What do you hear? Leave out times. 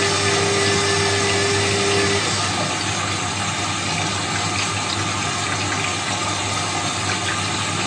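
Indesit front-loading washing machine running, with water sloshing in the drum.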